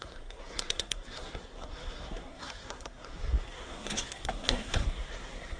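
Mountain bike rolling over a dirt singletrack trail: steady low rumble, with clicking and rattling from the bike. A cluster of sharp clicks comes about a second in, and louder knocks over bumps about four to five seconds in.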